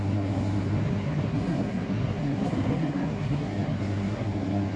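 A steady low mechanical hum with a light hiss behind it.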